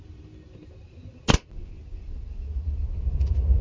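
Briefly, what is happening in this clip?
Pneumatic nailer firing into plywood, a series of sharp single shots.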